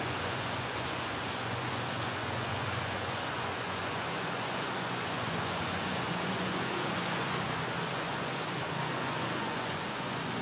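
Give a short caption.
Heavy rain pouring steadily onto a flooded street, a dense even hiss. Beneath it, the low hum of motorbikes passing through the wet road.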